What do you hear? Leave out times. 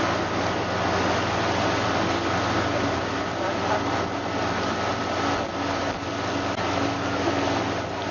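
A boat motor running steadily at speed, with water rushing past and wind buffeting the microphone.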